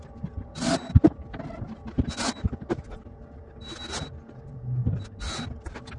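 Scattered knocks and sharp clicks of handling work and a stepladder being climbed down, with short hissing sounds about every second and a half.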